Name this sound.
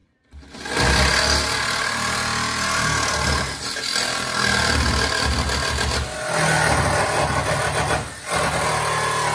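jigsaw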